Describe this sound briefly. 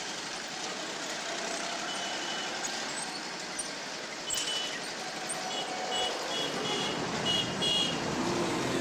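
Street traffic.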